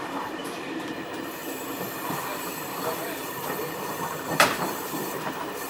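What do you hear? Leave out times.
Train wheels running on the rails with a steady rushing noise, heard from the moving train.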